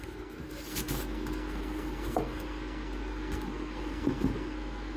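A few light knocks and taps from a cardboard firework box being handled, a close pair of them near the end, over a steady low hum.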